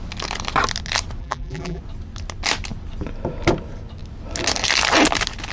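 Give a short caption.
Foil wrapper of a Pokémon card booster pack crinkling in the hands.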